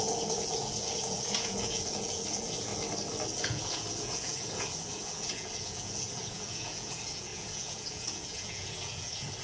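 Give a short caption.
Dishes being washed by hand in a plastic basin: light splashing and small clinks.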